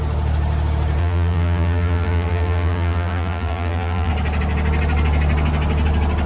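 Diesel truck engine running with a steady low drone.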